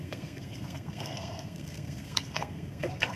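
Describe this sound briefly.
Water sloshing and dripping around a small boat, with scattered short splashes.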